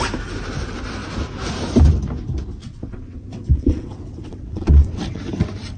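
Cardboard boxes being moved about by hand, with a few dull thumps, the loudest about one and a half seconds in and another about four and a half seconds in.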